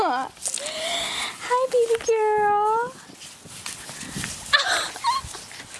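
Two puppies play-fighting, with short yips, over a woman's high, wordless cooing: a wavering call at the start and a long drawn-out call in the middle.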